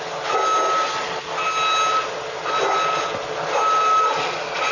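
A truck's reverse alarm beeping steadily, a single-pitched beep about once a second, five times.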